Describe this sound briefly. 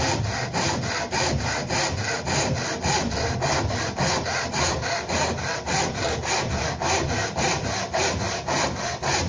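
Handsaw cutting through a timber door frame leg by hand.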